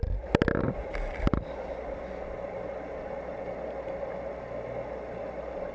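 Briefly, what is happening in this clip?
A GoPro underwater in an aquarium picks up the steady hum of the tank's running equipment through the water. Clusters of knocks and scrapes come from the camera bumping against the glass and decor as it is moved.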